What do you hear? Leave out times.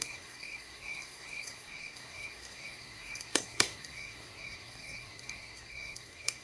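Night insects.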